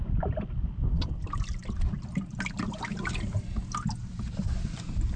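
Water sloshing and splashing in a boat's flooded fish hold as a hand moves the catch about, with a quick run of small splashes and drips from about a second in.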